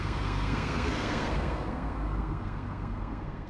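A Mazda car passing close by and driving away. Its tyre and engine noise swells to a peak about a half to one and a half seconds in, then fades.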